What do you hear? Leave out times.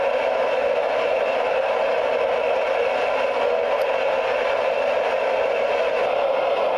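Small electric motor spinning the rotor of a scale model aircraft, running steadily with no change in speed.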